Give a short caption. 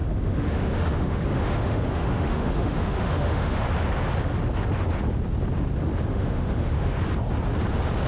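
Enduro motorcycle riding steadily along a gravel road: the engine and tyre noise sit under heavy wind rush on the microphone.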